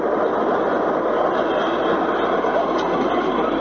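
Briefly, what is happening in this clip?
Steady road and tyre noise with engine drone inside a moving car's cabin, picked up by a dashcam.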